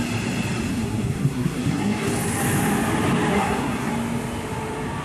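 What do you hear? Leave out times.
Double-deck electric regional trains running past close by: a continuous rumble of wheels on rail.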